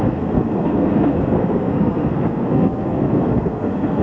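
Passenger train coaches running along the track, heard from an open coach window: a steady rolling rumble of the wheels on the rails, with wind on the microphone.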